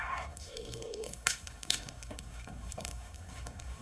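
Wood fire crackling in a metal fire pit, with scattered sharp pops, the loudest about one and a half seconds in. In the first second, a short high-pitched call slides slightly down, followed by a lower held note.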